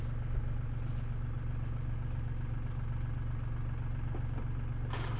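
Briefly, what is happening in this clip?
New Holland tractor's diesel engine running steadily low.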